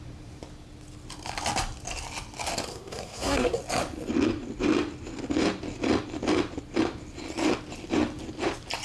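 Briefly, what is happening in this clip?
Freezer frost being bitten and chewed close up.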